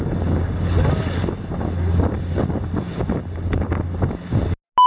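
Boat motor running steadily under wind buffeting the microphone and water rushing past the hull. Near the end the sound cuts off abruptly, followed by a short, loud, single-pitch beep.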